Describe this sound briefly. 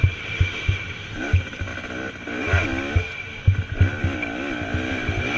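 A 2017 KTM 250 SX two-stroke motocross bike's engine revving up and falling back over and over while being ridden hard. Sharp knocks and clatter come through from the bike over the rough track.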